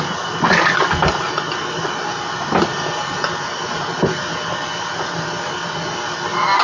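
A person eating quietly: chewing and mouth sounds with a few sharp clicks, a short crackly cluster about half a second in and another near the end, over a steady faint background hum.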